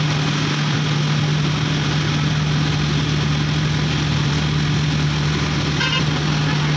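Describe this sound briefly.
Steady low mechanical hum with a hiss over it.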